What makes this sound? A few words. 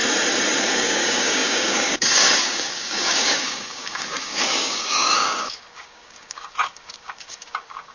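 gas torch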